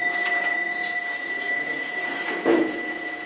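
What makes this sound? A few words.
bell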